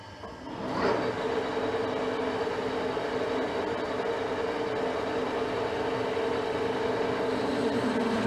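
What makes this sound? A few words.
lathe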